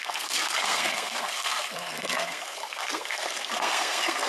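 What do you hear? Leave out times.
Creek water splashing and sloshing as a snapping turtle is hauled by hand out of an underwater hole in the bank.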